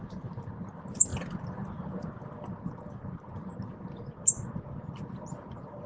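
Small songbirds at a ground feeder give two sharp, high chip calls about three seconds apart. Faint scattered ticks of birds pecking at seed run under a low background hum.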